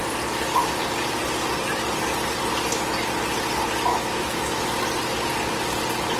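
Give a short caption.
Aquarium equipment running: a steady hum with water trickling and bubbling.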